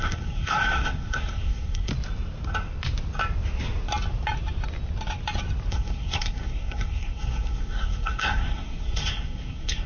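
Wire-mesh live animal trap being handled: faint, irregular metal clicks and clinks, a few ringing briefly.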